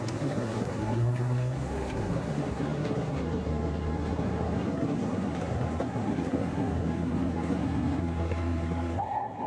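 The Botchan Ressha, a diesel replica steam locomotive, pulls away: a steady low engine rumble mixed with the noise of its wheels on the rails. Near the end a long, steady whistle tone starts.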